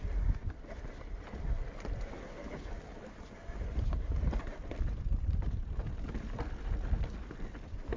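Mountain bike descending a rocky slate path: tyres rumbling over the rock with frequent sharp knocks and rattles from the bike, and wind buffeting the microphone.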